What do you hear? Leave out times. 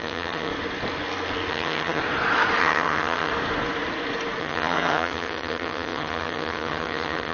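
Steady wind and road noise on a bicycle-mounted camera's microphone as a road bike rolls along asphalt, with a steady hum underneath and a few brief swells.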